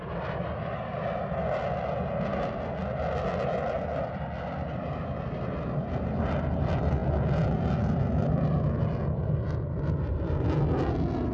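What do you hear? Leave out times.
Jet noise from a Blue Angels F/A-18 Super Hornet, a twin-turbofan fighter, flying past.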